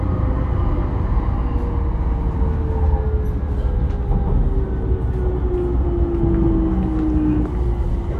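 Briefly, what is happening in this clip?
Running noise inside a JR East E231-0 series commuter train: rumble of wheels on rail under a traction-motor whine that holds steady.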